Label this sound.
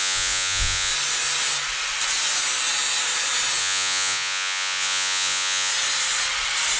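grinder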